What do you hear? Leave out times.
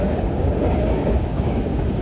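Freight train's tank cars and covered hoppers rolling past at close range: a steady low rumble with the wheels clattering over the rail joints.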